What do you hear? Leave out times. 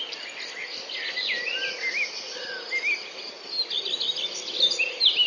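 Small birds chirping and twittering in quick runs of short calls over a steady, high insect trill.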